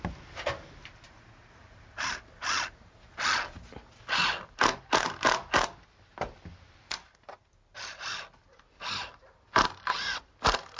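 Cordless drill driving long decking screws through a pressure-treated wood sill into the house framing, run in short bursts of the trigger, the bursts coming closer together near the end.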